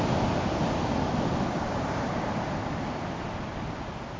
on the beach, Sound of the waves, Wind
Zoom H2N MS+ XY